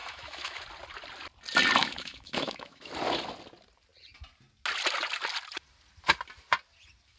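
Water sloshing and splashing as hands wash cut bitter gourd pieces in a water tank. After an abrupt cut come louder rustling, clattering bursts of wet gourd pieces being tipped into a metal pan, then two sharp snaps near the end.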